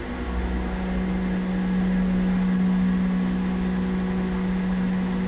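Steady electrical hum with a constant hiss picked up by a webcam's built-in microphone, unchanging throughout.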